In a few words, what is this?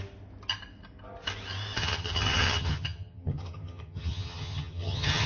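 power drill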